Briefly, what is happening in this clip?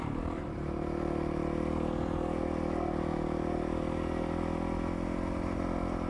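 A 450 cc four-stroke dirt bike's engine running steadily while riding.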